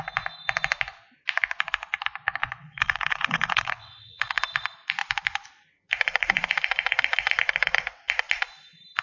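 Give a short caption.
Typing on a Finalkey V81 Plus mechanical keyboard with lubed Gateron Milky Yellow Pro linear switches and XDA PBT keycaps.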